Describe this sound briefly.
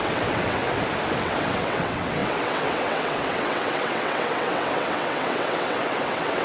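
Mountain stream rushing: a steady, even wash of water noise.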